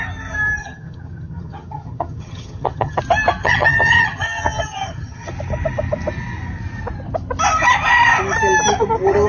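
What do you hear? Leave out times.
Gamefowl roosters crowing again and again, several birds answering one another, with clucking between the crows over a low steady hum.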